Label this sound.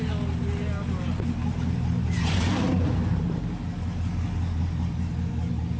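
truck engine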